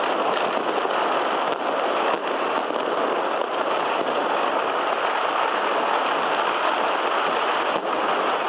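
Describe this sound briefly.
Dense, continuous barrage of firecrackers and fireworks going off all around, the many bangs blurring into one unbroken crackling din.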